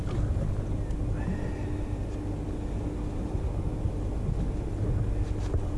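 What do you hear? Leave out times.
Wind rumbling on the microphone aboard a small boat.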